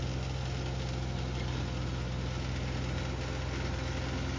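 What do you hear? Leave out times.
New Holland TL90 tractor's diesel engine running steadily as it drives a Case disc mower cutting tall grass.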